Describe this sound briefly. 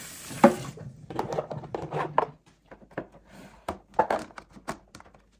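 Kitchen tap running into a stainless steel sink in two long stretches while dishes are washed, with dishes knocking in between.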